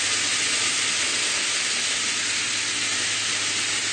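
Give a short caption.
Running FDY yarn spinning and drawing line.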